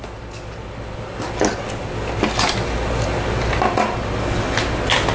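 Metal valve cover being worked loose and lifted off a 2.4 Multiair engine's cylinder head: a few light metallic clinks and knocks over a low steady hum.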